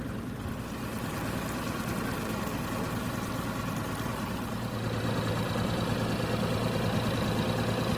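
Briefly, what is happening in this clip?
Boat's Mercury outboard motor running steadily at trolling speed, with water wash.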